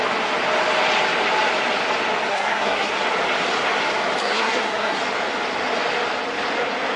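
A formation of military helicopters flying overhead: steady rotor and turbine noise with a faint engine whine, easing off a little toward the end.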